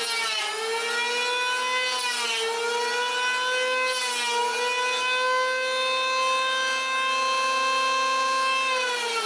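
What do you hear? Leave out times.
Corded circular saw spinning up to full speed and running steadily while cutting a notch in a small wooden block.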